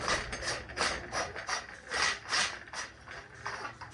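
Anodised-aluminium hookah stem being twisted and worked into place on its glass base: a run of short scraping clicks, about three a second.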